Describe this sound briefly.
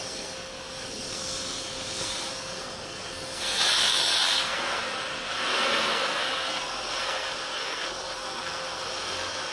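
Automatic car wash at work.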